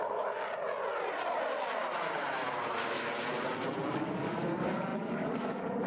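JAS 39 Gripen fighter's single Volvo RM12 turbofan jet engine, loud and steady as the jet flies past overhead. The sound has a sweeping, phasing quality that turns about two and a half seconds in as the jet passes closest.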